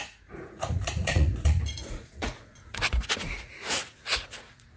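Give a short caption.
Kichler Sterling Manor ceiling fan running with a low, steady hum, under irregular clinks, knocks and rustles that come and go throughout.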